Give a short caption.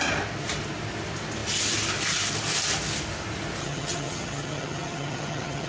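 Wooden spoon stirring sauce in a frying pan on the stove.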